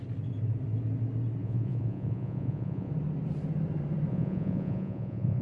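Gasoline V8 engine of a 2016 Ram 4500 heavy-duty truck heard from inside the cab while the truck gains speed at low road speed: a steady low hum with road noise. The sound dips briefly about four and a half seconds in, then runs a little louder.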